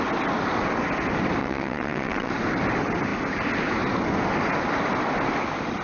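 Wind buffeting the microphone in uneven gusts, a rough, rumbling noise.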